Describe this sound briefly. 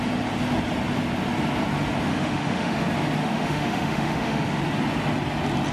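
John Deere 850K crawler dozer working close by, its diesel engine running steadily under load as the blade pushes sand. The engine note holds steady.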